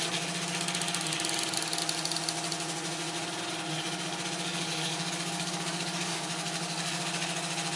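3D printer with a direct-granule pellet extruder running a print: its stepper motors give a faint, steady hum of several held tones.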